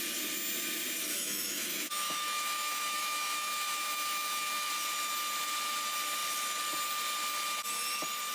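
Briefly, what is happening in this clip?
Benchtop table saw running and cutting pine boards, a steady high motor whine with the load shifting as wood passes the blade.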